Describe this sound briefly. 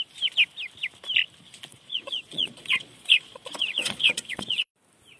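Young chickens peeping.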